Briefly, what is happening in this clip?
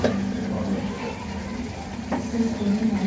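Low steady hum and faint hiss of a covered pot of goat meat cooking slowly over a gas burner.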